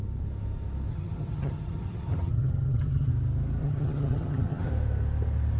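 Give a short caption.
Side-by-side off-road vehicle engine running steadily on the move, with a low drone and road noise.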